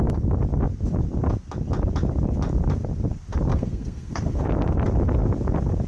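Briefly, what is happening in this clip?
Wind buffeting the microphone in heavy, gusting rumbles, mixed with scattered sharp clicks and knocks.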